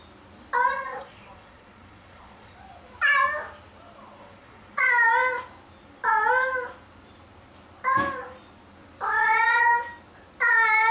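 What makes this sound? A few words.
cat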